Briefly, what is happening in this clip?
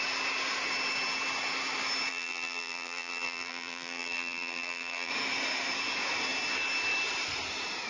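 Handheld electric air blower running with a steady high whine and rush of air as it blows dust out of a split air conditioner's indoor coil.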